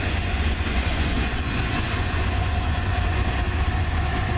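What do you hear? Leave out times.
Double-stack intermodal freight train passing close by: a loud, steady rumble and clatter of wheels over the rail joints as the container well cars roll past.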